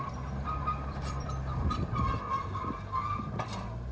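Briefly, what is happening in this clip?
Crawler bulldozer's diesel engine running steadily under load as it levels soil, with a wavering squeal and metallic clanks from its steel tracks.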